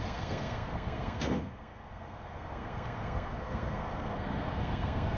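The hood of a 2012 Toyota Corolla S is slammed shut once about a second in, a sharp loud bang over the steady hum of its idling four-cylinder engine. After the slam the engine sound is muffled under the closed hood.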